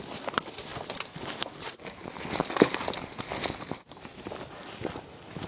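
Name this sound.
footsteps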